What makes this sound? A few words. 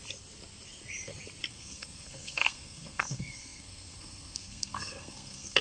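eating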